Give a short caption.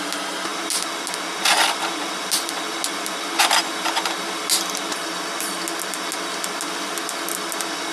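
Scattered light metallic clicks and taps of steel stove parts being handled on a steel welding table, over a steady workshop hum.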